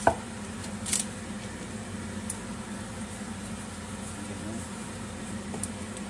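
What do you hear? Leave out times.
Kitchen handling clatter.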